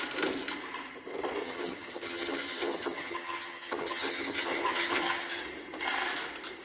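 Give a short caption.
Hand chain of a Yale 3-ton chain hoist clattering and clicking through the hoist as it is pulled by hand.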